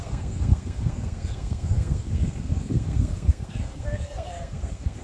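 Racehorses galloping in a breeze on a dirt training track: a low, irregular thudding of hoofbeats.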